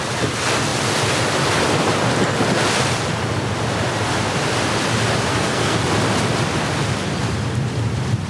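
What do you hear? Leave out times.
Wind buffeting the microphone over surf and choppy water, with a boat's outboard engine running underneath as the hull runs through the waves. The wind noise comes in gusts.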